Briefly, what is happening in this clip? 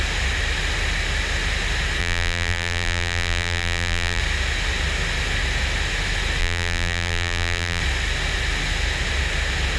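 Europa light aircraft in flight: a steady rush of airflow and engine noise, heard through a microphone on the outside of the airframe.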